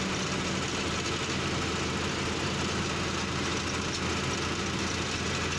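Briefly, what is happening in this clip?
Truck's diesel engine running steadily at cruising speed with road and wind noise, heard from inside the cab.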